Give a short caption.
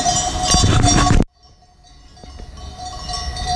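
Bells on a grazing flock of sheep clanking and ringing irregularly.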